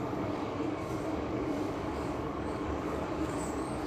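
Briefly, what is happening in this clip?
MTR Tsuen Wan Line M-Train running at a steady speed, heard from inside the passenger car: a continuous rumble of wheels and running gear with a steady hum underneath.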